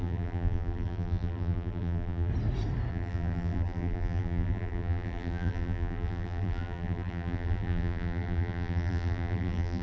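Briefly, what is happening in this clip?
Freight train's container wagons passing steadily over a steel truss rail bridge, a continuous low noise of wheels running on the rails.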